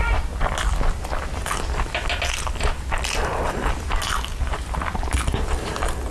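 Close-miked chewing of a big mouthful of vegetable pulao rice: a run of irregular wet mouth clicks and smacks.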